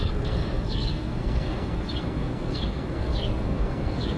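Distant steam train crossing a steel truss bridge: a steady low rumble, with a short high chirp repeating about every half second.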